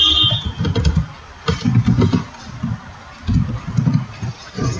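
Computer keyboard typing, faint, in several short runs of keystrokes.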